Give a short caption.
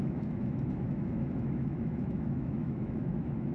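Steady cabin noise of a jet airliner in cruise, the even low drone of engines and airflow heard from inside the cabin.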